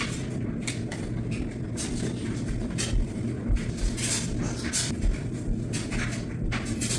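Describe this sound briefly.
Household handling noises: a baby swing's frame being lifted and carried.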